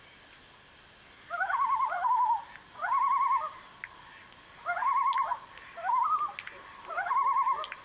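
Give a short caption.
Common loon yodelling.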